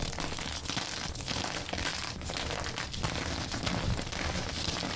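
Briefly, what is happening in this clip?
Dyed gym chalk blocks crushed by hand: a dense, continuous run of crunching and crumbling as the blocks break into crumbs and powder.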